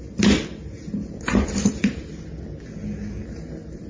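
Plastic ball toy knocking on a hard floor as a kitten bats and bites at it: one loud knock about half a second in, then a quick cluster of lighter knocks around the second and a half.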